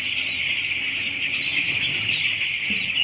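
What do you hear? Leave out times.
A flock of broiler chicks peeping non-stop in a dense, high chorus of countless overlapping calls. Underneath, a rake scrapes through the dry litter at intervals.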